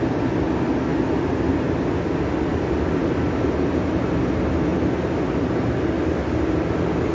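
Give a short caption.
Montreal metro MR-73 rubber-tyred train running slowly along the platform: a steady, even rumble with faint high whining tones from its drive.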